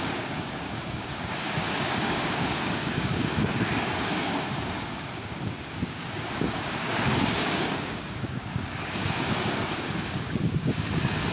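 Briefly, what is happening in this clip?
Small waves breaking and washing up on a sandy shore.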